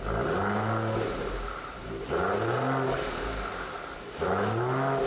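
Mercedes-AMG E53 coupe's turbocharged 3.0-litre inline-six revved three times through its stock exhaust: each rev climbs quickly in pitch, holds for a second or so, then drops back toward idle.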